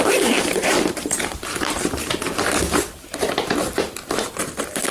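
Fabric backpack being closed: rustling and crinkling of its nylon and stiff plastic-lined lid as it is handled, with the zipper pulled around the lid's edge.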